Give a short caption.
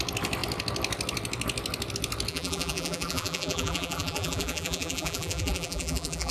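A small motor's steady, rapid mechanical clatter runs throughout.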